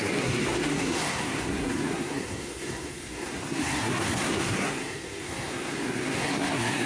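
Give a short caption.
Small sea waves breaking and washing up a sandy shore.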